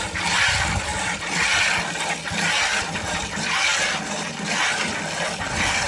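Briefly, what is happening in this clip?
Hand-milking of a cow into a plastic bucket.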